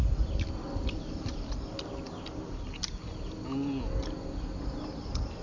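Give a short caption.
People chewing crispy battered fried pork, with scattered crunchy clicks from the batter.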